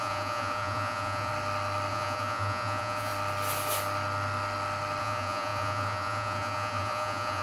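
Electric motor of a countertop freezer-bowl ice cream maker running with a steady hum as it turns the paddle through caramel ice cream churned for about 20 minutes, now thickened to a soft-serve set.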